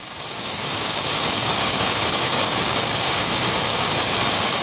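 Analog TV static: a steady hiss of white noise, brightest in the treble, swelling up quickly over the first second.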